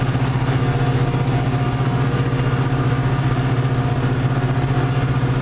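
Metra diesel passenger locomotive standing at the platform with its engine running, a loud steady low drone with a fine even pulse.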